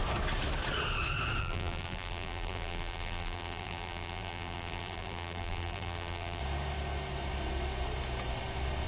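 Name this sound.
car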